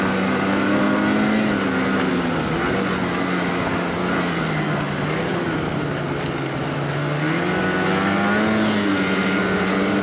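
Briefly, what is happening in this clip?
Polaris 850 Patriot two-stroke twin snowmobile engine running at trail speed, its pitch rising and falling with the throttle.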